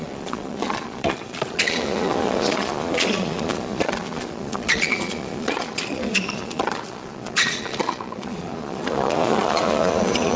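Tennis rally on a hard court: sharp racket-on-ball hits about once a second, with ball bounces in between. Crowd noise rises near the end as the point finishes.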